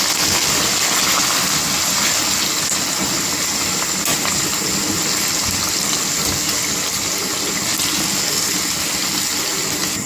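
Chicken in a creamy yogurt gravy simmering in oil in a karahi on low heat, a steady bubbling sizzle, as a spatula stirs. A sharp click from the spatula on the pan comes about four seconds in.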